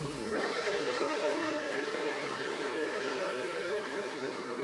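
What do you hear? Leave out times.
Passenger cars rolling past with a steady wheel rumble and clatter.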